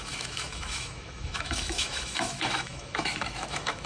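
Hands handling a smartphone, its charger and cardboard box: scattered small clicks and taps over a low background hum, with two sharper clicks close together about two and a half seconds in.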